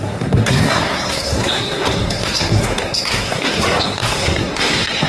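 Stick-fighting sparring in a sports hall: sticks cracking against each other and against padded gear in a string of sharp knocks, with sneakers squeaking briefly on the wooden floor now and then.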